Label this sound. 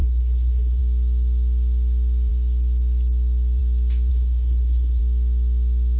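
mains hum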